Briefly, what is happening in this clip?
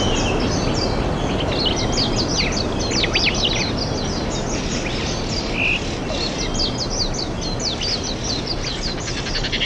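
Many small animals calling outdoors: a dense run of short, high chirps over a faint steady hiss, with an occasional lower, shorter call.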